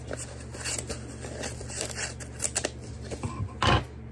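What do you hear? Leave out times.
A small paper packet being opened by hand: paper rustling and crinkling, with a few short sharp tears or snips.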